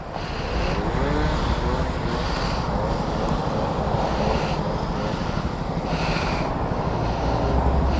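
Motorcycle engines idling while road traffic passes, a steady mechanical rumble with some wavering pitch. A deeper rumble swells about seven and a half seconds in.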